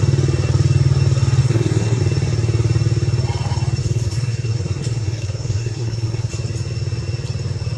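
A steady low engine-like drone, as from a motor idling, with a faint steady high whine above it.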